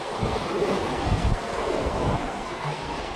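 Small waves washing and splashing against the rocks of a seaside jetty, with gusts of wind buffeting the microphone.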